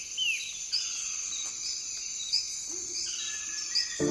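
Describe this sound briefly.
Birds chirping over a steady high-pitched insect drone. Short falling chirps repeat throughout.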